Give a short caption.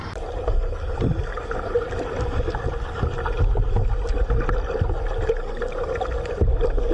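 Muffled underwater sound picked up by a submerged camera: low rumbling water movement with a steady hum and scattered knocks.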